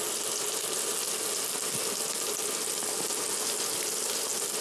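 Hamburger patties frying in a pan on an induction cooktop: a steady sizzling hiss with many fine crackling pops.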